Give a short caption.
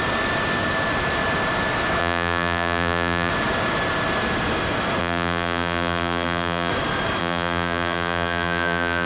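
Turbine engine of a Shockwave RC model jet, heard from a camera on board in flight: a steady high whine over a loud rushing noise.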